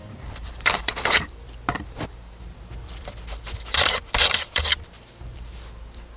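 A badger rubbing and bumping against the trail camera's casing, making loud scrapes and knocks in two clusters: one about half a second in and another from about three and a half to four and a half seconds in, with a few lighter scrapes between.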